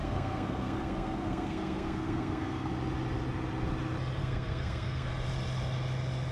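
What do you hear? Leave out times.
Heavy diesel farm machinery running steadily at constant engine speed, a deep even hum throughout.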